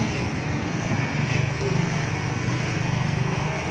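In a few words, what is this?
vehicle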